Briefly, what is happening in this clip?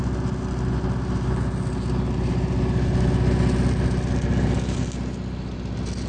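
Stick (SMAW) arc welding with a 3.2 mm electrode on 8-inch schedule 40 steel pipe.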